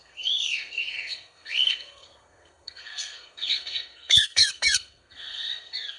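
Parrot squawking in a run of repeated harsh calls, with three quick sharp calls about four seconds in.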